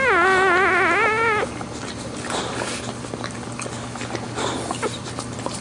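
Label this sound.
puppy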